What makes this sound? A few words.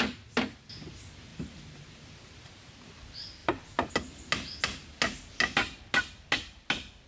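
hammering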